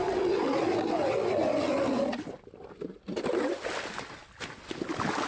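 Hand-cranked ice auger grinding into lake ice for about two and a half seconds. After a short pause comes wet splashing and scraping as the auger churns in the slush- and water-filled hole.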